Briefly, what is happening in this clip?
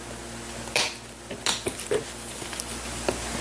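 Irregular sharp clicks and snaps of pliers pulling finish nails and tacks out through an old upholstered chair's outside panel, over a steady low hum.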